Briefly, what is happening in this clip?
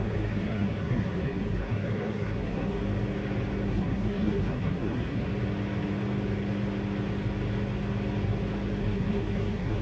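Front-loading washing machine running with a steady, even hum.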